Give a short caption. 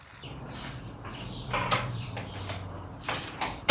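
Handling noises: clicks, knocks and rustling of objects being moved about.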